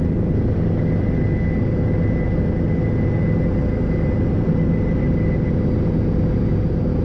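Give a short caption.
Helicopter in flight, its engine and main rotor running steadily: a constant heavy drone with a thin, steady high whine above it.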